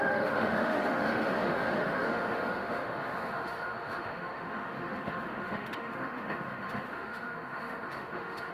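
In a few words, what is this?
train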